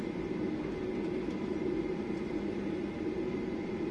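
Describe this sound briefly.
Inside the cabin of a Boeing 737-800 taxiing on the ground: its CFM56 jet engines running at low power, a steady rumble with a few thin, steady whining tones above it.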